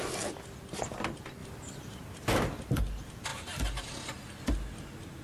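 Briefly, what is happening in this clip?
Scattered soft knocks and thuds with short rustles: papers handled on a cloth-covered table and a chair moved as a man sits down.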